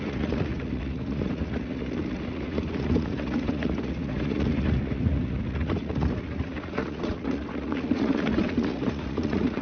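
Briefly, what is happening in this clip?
Mountain bike descending a bumpy, hard-packed dirt trail: a steady rush of wind and tyre noise with the bike rattling and knocking sharply over bumps.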